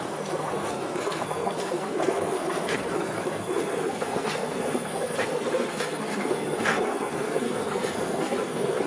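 Water running steadily through a narrow concrete irrigation channel beside a rice paddy, a continuous rushing trickle.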